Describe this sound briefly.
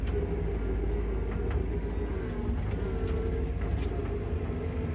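Komatsu SK07J skid steer loader's engine running loud and continuously, heard from the operator's seat, its note shifting up and down as the machine works. A few short sharp knocks stand out over it.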